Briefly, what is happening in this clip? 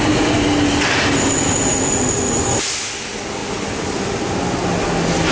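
Circumvesuviana narrow-gauge electric train moving along the platform, its wheels rumbling on the rails.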